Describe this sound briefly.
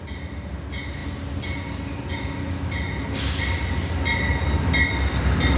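Amtrak diesel-hauled passenger train approaching and passing close by.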